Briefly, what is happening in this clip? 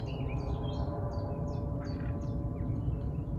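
Birds chirping and calling.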